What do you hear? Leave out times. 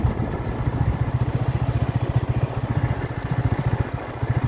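Small motorcycle engine running under way at a steady speed, its exhaust pulses coming fast and even.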